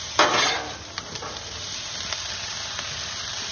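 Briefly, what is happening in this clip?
Metal spatulas scraping and clacking on a Blackstone steel griddle top as diced potatoes are turned, over the sizzle of frying.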